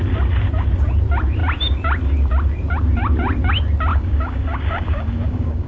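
European brown hare squeaking: a rapid series of short, sharply rising squeaks, about three a second, over a steady low rumble.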